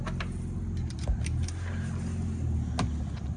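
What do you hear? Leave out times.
Ratchet on an extension working the 7 mm bolts under a car's front bumper: scattered clicks and taps.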